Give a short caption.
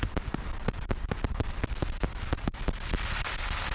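Car tyres rolling on a wet gravel road, heard from outside beside the front wheel.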